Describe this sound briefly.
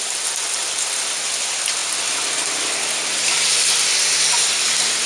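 Steady rain falling.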